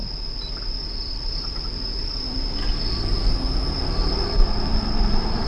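EENOUR QN750 portable spot air conditioner starting up: a low motor hum comes in about two seconds in and grows steadily louder as it comes up to speed.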